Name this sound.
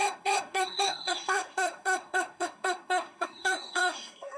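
squeaky toy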